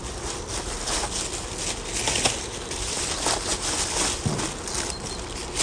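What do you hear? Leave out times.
Footsteps shuffling on dry leaf litter and the rustle and crinkle of a plastic carrier bag and plastic bottle as litter is picked up and bagged, heard as scattered light crackles.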